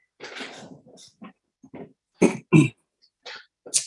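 A man clearing his throat in two short, harsh bursts about two and a half seconds in, after an audible breath.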